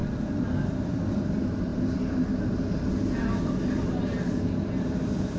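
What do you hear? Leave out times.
HTM GTL8 articulated tram running on the rails: a steady rumble of wheels on track with a constant motor hum in it.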